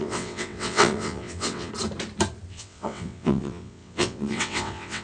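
Scattered clicks and light knocks of hands and a screwdriver on the plastic control console of a Fisher & Paykel Smart Drive washing machine as the two screws at the back of the console are taken out.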